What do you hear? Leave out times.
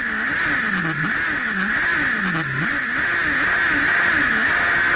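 Sprint 1600 autocross buggy's engine heard on board, under racing load.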